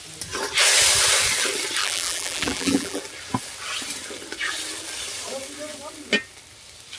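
Liquid poured into hot oil and sauce in a metal kadai bursts into a loud sizzle about a second in, then dies down. A steel spatula stirs and scrapes the pan, with a few sharp clinks against its side.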